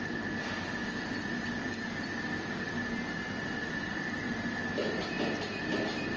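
Suspended hook-type shot blasting machine running: a steady high whine over a rushing mechanical noise, with irregular clattering and rattling from about four and a half seconds in.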